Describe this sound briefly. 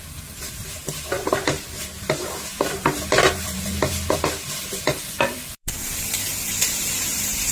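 Diced onion and pork sizzling in butter in a nonstick pan, a steady hiss.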